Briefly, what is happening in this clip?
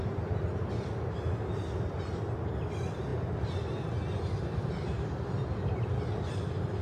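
Birds chirping and calling over and over, over a steady low hum.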